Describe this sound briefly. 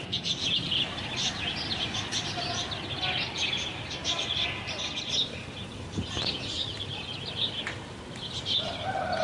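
Birds chirping in the background.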